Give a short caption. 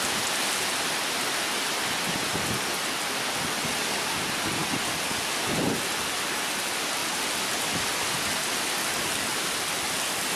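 Torrential thunderstorm rain falling in a steady, dense hiss.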